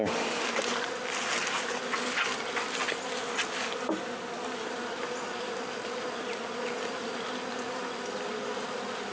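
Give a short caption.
Honey bees buzzing around an opened hive: a steady, even hum, with a couple of short light knocks along the way.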